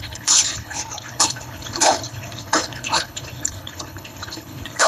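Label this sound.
simmering sauce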